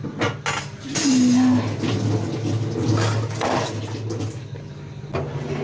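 Metal pizza tins and an oven wire rack clattering and scraping on a stone countertop, with a sharp clank about three and a half seconds in, over a steady low hum.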